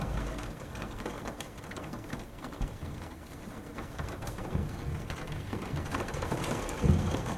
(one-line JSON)
{"title": "Poschiavo, Eintritt in die Kirche", "date": "2011-07-17 15:10:00", "description": "Regen Regen Eintritt Kirche Ruhe", "latitude": "46.33", "longitude": "10.06", "altitude": "1015", "timezone": "Europe/Zurich"}